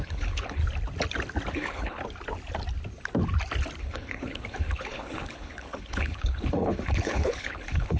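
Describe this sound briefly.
Kayak paddling: paddle strokes splash and drip water, with irregular knocks and thumps as the kayak and camera are jostled, over a low wind rumble on the microphone.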